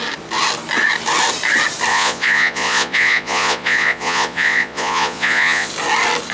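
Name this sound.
wire saw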